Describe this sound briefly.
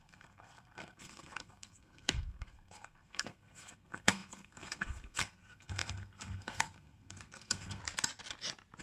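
Cardboard box and clear plastic tray being opened and handled: tearing and scraping of card, crinkling plastic and many sharp clicks.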